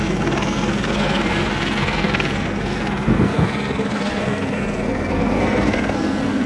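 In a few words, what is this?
engine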